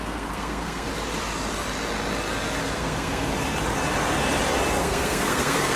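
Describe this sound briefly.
Steady distant engine noise from a Cessna 172 single-engine light aircraft rolling along the runway, heard over a constant hum of traffic.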